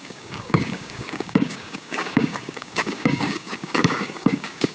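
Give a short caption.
Basketball dribbled on an asphalt court.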